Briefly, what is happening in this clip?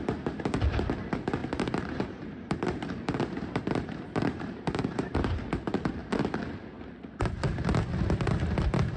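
Aerial fireworks display by Di Matteo Fireworks.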